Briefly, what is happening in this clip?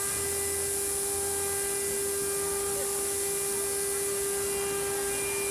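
CNC router spindle cutting a grid pattern of holes into a metal sheet: a steady whine at one pitch under a loud, steady high hiss from the cut.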